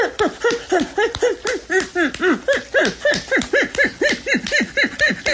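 A man's voice rattling off a fast, unbroken string of short pitched syllables, about six a second, each sliding up and down in pitch: a rapid-fire vocal stunt rather than words.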